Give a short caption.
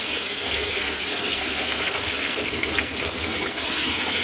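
Pieces of tengra catfish sizzling in hot oil in a kadhai, a loud steady hiss that starts abruptly as the pieces go into the oil.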